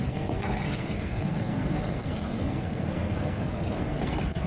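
Steady outdoor hiss with faint distant voices and a few light clicks.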